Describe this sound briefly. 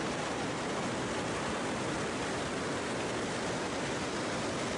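Whitewater rapids on a large mountain river: a loud, steady rush of churning water.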